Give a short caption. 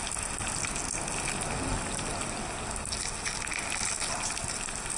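Fingers squeezing and digging into the pulp of halved pink grapefruits: a steady wet crackling and squishing of the bursting juice sacs.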